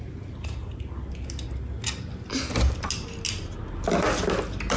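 Plastic Lego Duplo pieces being handled and fitted together: scattered light clicks and clacks, a few at first and more and louder near the end.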